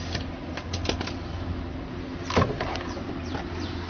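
Parts and tools being handled in a car's engine bay: several light metallic clicks in the first second or so, then one louder clunk about two and a half seconds in, over a steady low hum.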